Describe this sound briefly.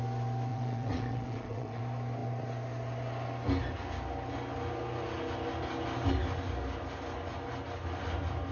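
Biro AFMG 52 mixer-grinder running, its mixing paddles turning in the hopper: a steady electric-motor hum.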